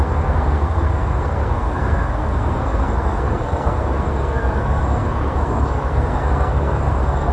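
Steady outdoor background noise with a constant low rumble, a few faint short high chirps, and a faint high ticking.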